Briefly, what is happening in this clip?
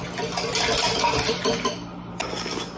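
Wire hand whisk beating eggs in a glass measuring jug.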